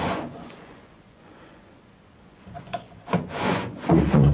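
Wooden table drawer being handled and slid, wood rubbing on wood: one short scrape at the start, then after a pause a few light clicks and two longer scrapes near the end.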